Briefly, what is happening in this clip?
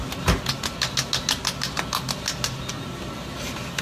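Palms patting and pressing a freshly applied sunscreen or lotion into the facial skin.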